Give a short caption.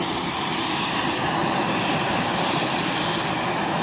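JMSDF MCH-101 (AW101 Merlin) helicopter's three turbine engines running on the ground as its rotors turn up during start-up.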